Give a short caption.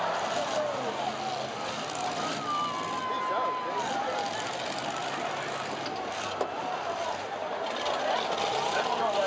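Dense crowd noise of spectators talking and calling out, mixed with the engines of motorhomes running in a demolition derby arena, all at a steady loud level.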